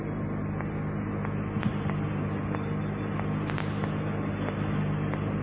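Steady low hum and hiss of an old lecture-hall recording, with a few faint clicks about two seconds in and near four seconds in.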